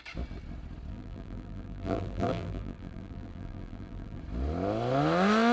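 Motorcycle engine idling with a low rumble, blipped twice about two seconds in, then revved up and back down near the end.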